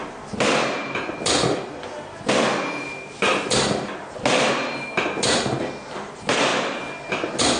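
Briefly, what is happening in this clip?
Chiropractic drop table's lumbar section dropping under the chiropractor's hand thrusts.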